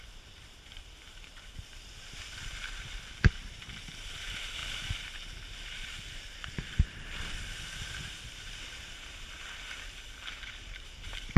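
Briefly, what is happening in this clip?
Skis sliding and scraping over packed snow during a downhill run, a continuous hiss that swells and fades with each turn.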